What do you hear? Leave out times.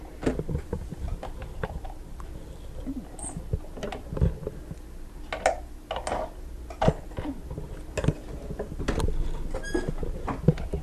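Computer keyboard keys clicking now and then, irregular single taps, over a steady low hum.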